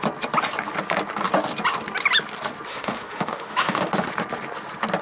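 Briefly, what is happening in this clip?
Hands working a replacement cover onto a car seat back.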